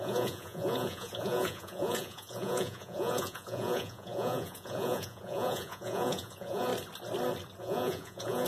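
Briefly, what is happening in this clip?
Consul Maré Super 10 kg (CWL10) washing machine agitating a load of clothes in soapy water.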